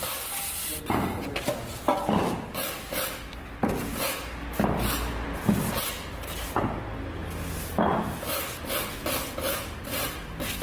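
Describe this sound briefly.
Mason's steel trowel and straightedge bar working fresh cement plaster on a concrete block: repeated rough rubbing and scraping strokes with sharp taps in between.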